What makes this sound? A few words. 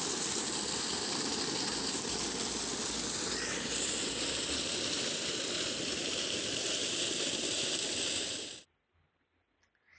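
water flow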